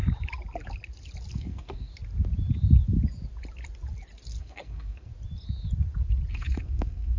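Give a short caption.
Wind noise buffeting the microphone in uneven gusts while a canoe is paddled, with paddle strokes and water splashing against the hull.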